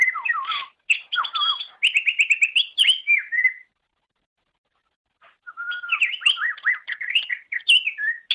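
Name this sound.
songbird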